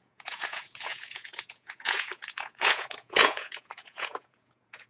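Wrapper of a 2011-12 Upper Deck SPx hockey card pack being torn open and crinkled by hand: dense crackling for about four seconds, then one brief crinkle near the end.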